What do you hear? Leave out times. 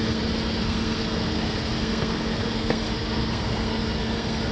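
A steady machine hum with a constant low drone and an even hiss behind it, unchanging throughout.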